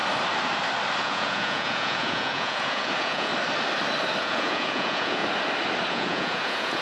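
Jet aircraft engines running at an airport, a loud steady rushing noise.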